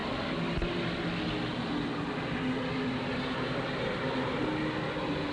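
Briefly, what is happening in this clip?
Steam train pulling in.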